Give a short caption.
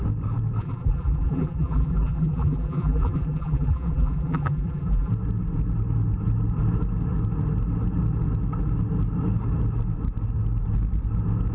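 Steady low wind rumble over the microphone of a camera on a road bike ridden at race speed in a group, mixed with road-bike tyres running on tarmac.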